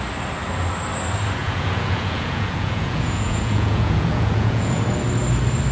Al Quoz - Dubai - United Arab Emirates - Air Conditioned Bus Stop
Late afternoon traffic recorded inside an air-conditioned bus shelter.
Recorded using a Zoom H4
"Tracing The Chora" was a sound walk around the industrial zone of mid-Dubai.
Tracing The Chora
16 January 2016, 18:03